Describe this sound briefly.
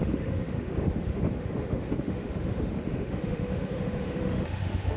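2009 John Deere 35D mini excavator's diesel engine running steadily at idle, with a constant whine over the low hum.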